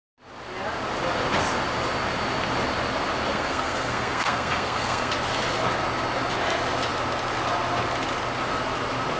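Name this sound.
ventilation hum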